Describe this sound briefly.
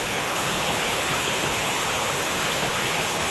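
Fast mountain river rushing over boulders: steady, unbroken white-water noise.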